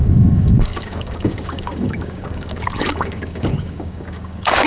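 Handling noise and light knocks on a small boat, with a low thump just under a second in; near the end a short splash as a released fish goes back into the water.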